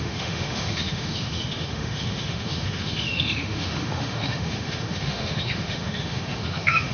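Forest ambience of many short, high bird chirps and calls scattered throughout, over a steady high-pitched whine and a low background hum. One louder, sharp call stands out about six and a half seconds in.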